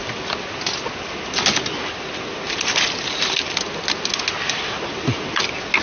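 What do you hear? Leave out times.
Dry twigs being handled, snapped and laid on a stone hearth: scattered small cracks and rustles.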